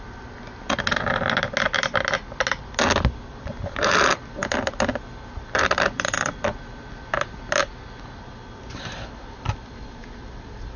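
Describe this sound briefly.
Handling noise from a Canon SX50 HS camera being moved and set down on a desk.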